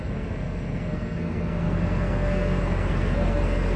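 2016 Ford F-350's 6.7-liter Power Stroke turbo-diesel V8 idling steadily, heard from inside the cab, just after a start.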